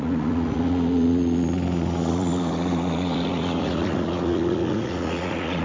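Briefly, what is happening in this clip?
Lifted pickup trucks driving past, their engines running and revving, with the engine note rising and falling.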